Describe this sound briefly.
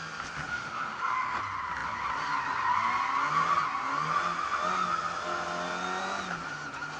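Lada 2101 rally car heard from inside the cabin, its engine revving up and falling back again and again through gear changes, with tyres squealing through the corners.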